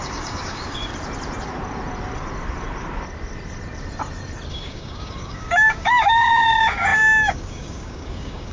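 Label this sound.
rooster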